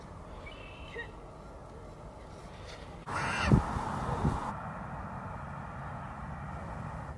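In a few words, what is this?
animal call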